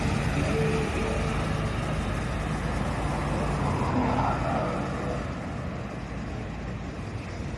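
Road traffic: a highway coach passes close by with engine and tyre noise, among passing cars, the sound dying down after about five seconds.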